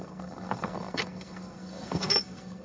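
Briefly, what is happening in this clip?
Car-cabin sound: a steady low hum.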